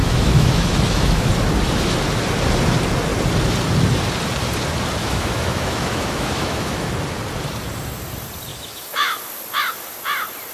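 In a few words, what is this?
geese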